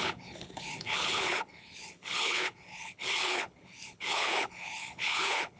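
A person blowing hard puffs of breath onto wet acrylic paint on a tile, about six in a row at roughly one a second, pushing the paint rings outward from the centre in a bloom pour.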